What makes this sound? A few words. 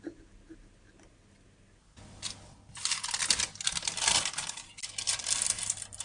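parchment paper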